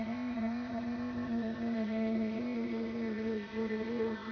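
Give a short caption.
Hydraulic power unit of a metal baler running: electric motor and hydraulic pump giving a steady hum made of several tones.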